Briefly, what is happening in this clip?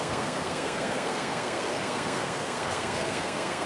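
Heavy rain pouring down on a paved street and road: a loud, steady, even hiss.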